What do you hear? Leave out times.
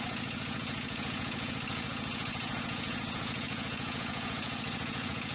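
Wood lathe running with a steady motor hum while a hand-held chisel cuts into the spinning wooden spindle, adding a rough scraping over the hum.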